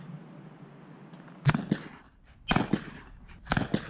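Shotgun firing three shots in quick succession, about a second apart, each a sharp crack with a short echo trailing off.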